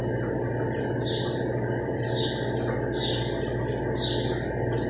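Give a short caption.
Small birds chirping.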